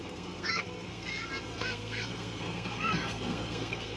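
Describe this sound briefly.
Caterpillar excavator's diesel engine running steadily, with children's high-pitched shouts and calls over it several times.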